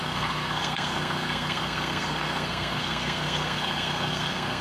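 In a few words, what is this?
ambient birds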